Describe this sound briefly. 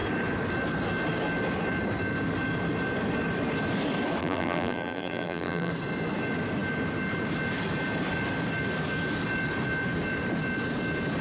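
Freight train rolling past at close range: a steady rumble and clatter of steel wheels on the rails as the freight cars go by, with a steady high-pitched tone ringing above it.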